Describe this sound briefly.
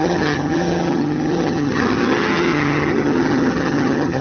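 Polaris two-stroke snowmobile engine revving up and down over and over as the throttle is worked.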